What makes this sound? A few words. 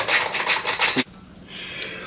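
ratchet wrench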